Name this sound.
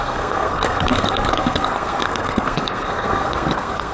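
ambient noise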